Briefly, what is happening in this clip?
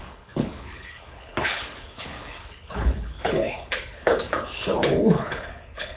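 Irregular clinks, clicks and knocks of metal hand tools, a socket wrench among them, being worked on an engine.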